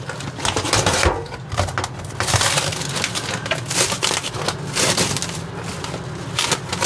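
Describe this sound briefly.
Plastic wrap crinkling and rustling as a supermarket tray of meat is unwrapped.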